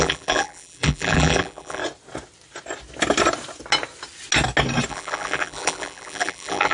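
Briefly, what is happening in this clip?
Short-handled hand pick striking and scraping into packed stone-and-earth fill, with loose stones clinking and knocking as they are pulled free by hand. The strikes come in irregular clusters with short pauses between them.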